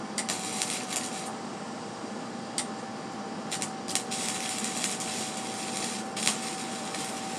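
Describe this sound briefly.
Electric arc welding on a steel go-kart frame.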